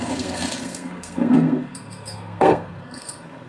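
Washed rice poured from a steel bowl into a steel pot of hot thinned buttermilk: a soft rushing splash, then a single sharp knock about two and a half seconds in.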